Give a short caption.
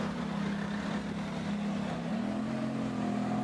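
Ferrari F430 Spider's V8 running at low revs as the car rolls slowly past.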